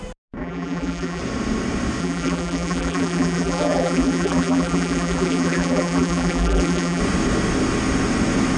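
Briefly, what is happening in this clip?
A steady mechanical hum, even and unchanging, with a few faint snatches of distant talk.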